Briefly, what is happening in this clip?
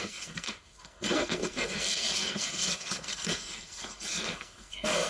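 Gift box and its paper packaging being handled and opened: paper rustling.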